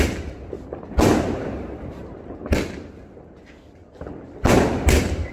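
A 450-shot multi-shot firework cake firing: five sharp bangs at uneven spacing, each ringing off. The last two come close together near the end.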